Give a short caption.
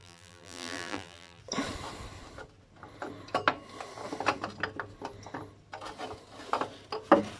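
Scattered light clicks, rubs and scrapes of metal parts being handled by hand, with a faint low steady hum underneath.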